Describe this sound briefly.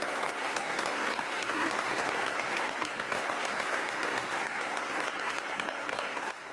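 Audience applauding steadily.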